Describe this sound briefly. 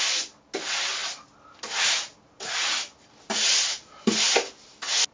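A wallpaper smoothing brush swept hard over peel-and-stick wallpaper, about a dozen quick scraping strokes that press the air out from under the sheet.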